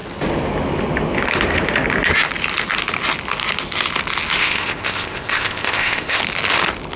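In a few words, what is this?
paper bag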